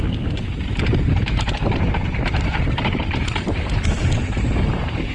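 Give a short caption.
Wind buffeting the microphone of a handlebar camera on a fast mountain-bike descent, with tyres crunching over loose slate and gravel and a steady clatter of knocks from the titanium hardtail bouncing over the rocks.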